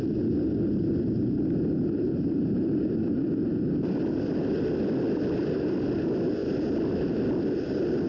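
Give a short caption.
Honda CBX 250 Twister's single-cylinder four-stroke engine running under way, mixed with wind rushing over the camera microphone. The sound shifts abruptly a few times where ride clips are spliced together.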